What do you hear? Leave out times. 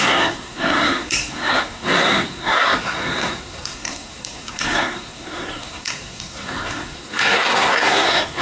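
A finger rubbing grease around the rubber seal inside an RST Gila T5 suspension fork's lower leg.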